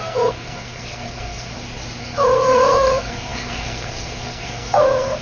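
A domestic cat calling quietly three times: a short call falling in pitch, then a steady call lasting about a second, then another short falling call.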